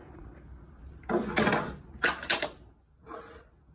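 A short clatter about a second in, followed by two sharp knocks and a softer scrape, as objects are handled and set down.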